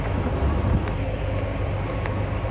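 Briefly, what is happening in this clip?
Steady low rumble of a coach bus on the move, heard from inside the cabin, with scattered light clicks and rattles.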